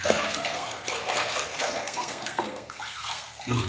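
Water splashing and sloshing in a plastic basin as a hand scrubs a plastic toy truck under the water.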